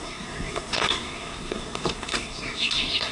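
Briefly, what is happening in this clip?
Wild birds singing and calling in woodland: many short, varied chirps and trills over a steady outdoor background. A few sharp knocks stand out.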